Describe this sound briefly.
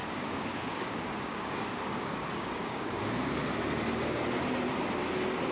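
Road traffic noise, with a 2014 NovaBus LFS articulated hybrid city bus (Cummins ISL9 diesel, Allison EP 50 hybrid drive) approaching.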